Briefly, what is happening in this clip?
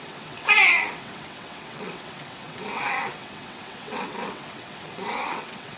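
Tabby cat meowing.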